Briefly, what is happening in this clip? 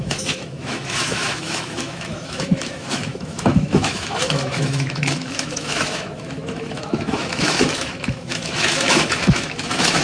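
White foam packing blocks rubbing and squeaking as they are pulled off a boxed laptop, with a few knocks against the box. Later the clear plastic bag around the laptop crinkles as it is handled.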